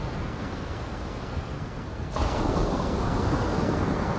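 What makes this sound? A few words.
wind and surf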